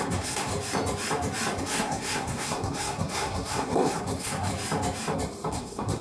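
Hand file rasping quickly and evenly across a steel Japanese hammer head (genno), several strokes a second, with a sharper knock about a fifth of half a second in and another about three and a half seconds in.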